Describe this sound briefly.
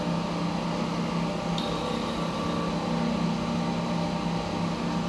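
Vertical lathe running, its table turning a heavy stack of steel plates: a steady machine hum with a constant low drone from the drive and a few faint ticks.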